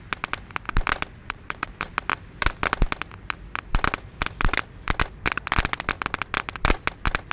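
Crackling ground fountain firework burning, giving off a dense, irregular stream of sharp cracks, several each second.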